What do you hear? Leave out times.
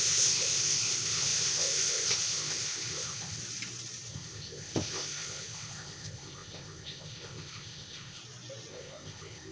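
A tap running.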